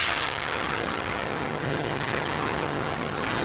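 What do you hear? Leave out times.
Ice hockey faceoff and play.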